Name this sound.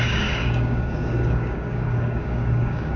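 breathing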